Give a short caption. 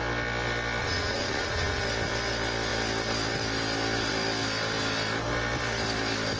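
A 6-inch bench buffer running steadily with a constant motor hum while a brass piece is held against its spinning cloth buffing wheel. A higher hissing rub from the contact comes and goes as the piece is pressed on and eased off.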